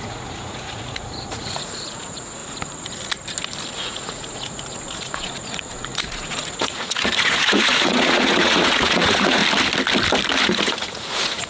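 Roselle calyxes falling into a woven bamboo basket: a dense rattling patter lasting about three and a half seconds, starting about seven seconds in. Before it there is light rustling of the bushes and scattered clicks as calyxes are picked, under a steady high-pitched whine.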